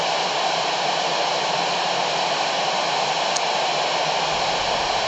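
Steady FM radio static hissing from a Kenwood handheld receiver's speaker on the 2 m amateur band: open-squelch noise with no clear voice on the channel between transmissions from the space station.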